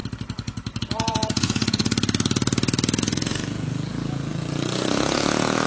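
Motorcycle engine running with a rapid, even pulse, then its note rises near the end as it pulls away. A person's brief call is heard about half a second in.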